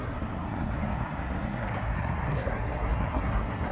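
Steady wind rumble on the microphone with road noise, strongest in the low end, as from an e-bike on the move.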